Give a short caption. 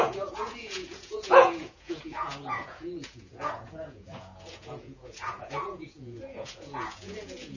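Dogs barking in short bursts, in two spells.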